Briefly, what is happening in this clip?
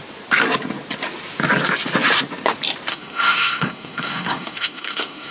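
Card stock rustling and sliding as it is moved about on a cutting mat, with scattered light taps and clicks of craft tools being handled.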